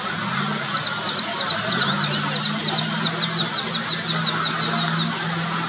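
A bird's rapid series of short, high notes, about four a second, lasting around four seconds, over a steady low hum.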